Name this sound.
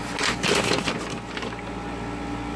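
paper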